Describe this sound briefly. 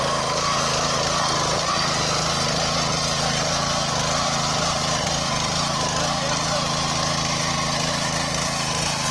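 A petrol-engined power weeder (mini rotary tiller) running steadily under load as its rotating tines dig through soil.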